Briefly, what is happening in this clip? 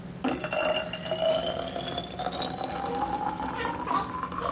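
Water poured into an empty glass bottle.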